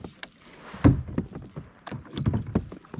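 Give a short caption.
Irregular knocks, thumps and splashes of a landing net and snagged lures being worked in the water and against the side of a plastic fishing kayak.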